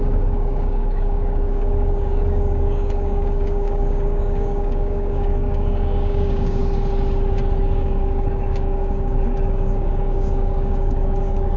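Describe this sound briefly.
Running noise of a moving road vehicle heard from inside: a steady low rumble under a steady whine.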